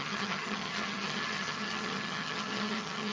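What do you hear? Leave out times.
Countertop blender running at one steady speed with a steady motor hum, churning mango, spinach and coconut milk into a smoothie.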